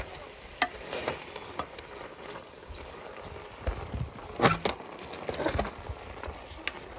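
Wooden spoon stirring and tossing shredded cabbage in a metal cooking pot: irregular scrapes and knocks against the pot's sides, the loudest cluster a little under five seconds in.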